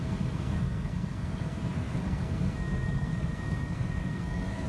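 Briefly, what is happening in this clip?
Helicopter cabin noise in steady flight: a constant low rotor and engine rumble with a thin whine of several steady high tones above it.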